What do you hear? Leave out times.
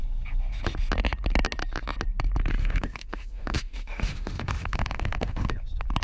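Car being driven along a road: steady low engine and road noise, with irregular buffeting and knocks on the camera's microphone.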